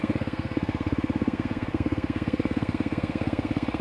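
Single-cylinder dirt bike engine idling steadily, with a rapid, even pulse.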